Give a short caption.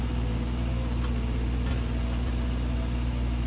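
Diesel engine of a Komatsu mini excavator running steadily at a constant speed while it works, giving a low, even hum.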